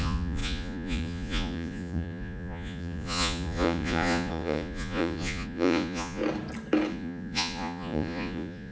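Mouth sounds of eating close to the microphone: chewing, then a crisp bite into a raw cucumber slice about three seconds in, followed by crunching as it is chewed, roughly two crunches a second.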